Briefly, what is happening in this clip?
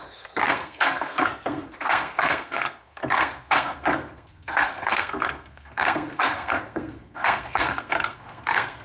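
Wooden fly-shuttle handloom being worked.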